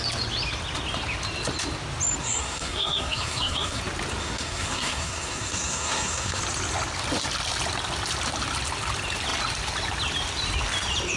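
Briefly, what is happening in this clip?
Forest ambience: birds calling in short chirping series and trills over a steady background hiss, with scattered footsteps of hikers walking the trail.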